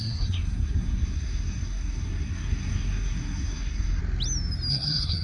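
A shrill, evenly warbling whistle, heard briefly at the start where it glides down and stops. It comes back with an upward swoop about four and a half seconds in and keeps warbling. A steady low rumble runs underneath.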